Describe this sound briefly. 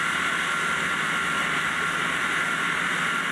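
Diamond wire saw cutting stone: the drive wheel runs the diamond-bead wire around its pulleys and through the rock with a steady, unbroken hiss and a constant high whine.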